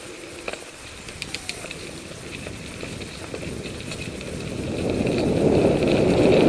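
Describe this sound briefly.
Mountain bike riding along a dirt trail.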